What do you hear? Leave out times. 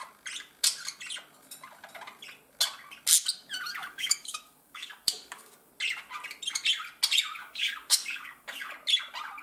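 Budgerigars chattering close up: a fast, continuous run of short chirps, clicks and squawks.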